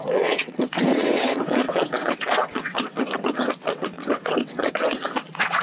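Close-miked eating of spicy malatang hot pot: a mouthful is taken in with a short noisy slurp about a second in, then chewed with many small, irregular wet clicks and crunches.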